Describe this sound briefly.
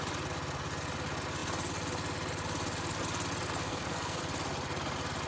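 Mini bike's small engine running steadily while riding along at an even speed.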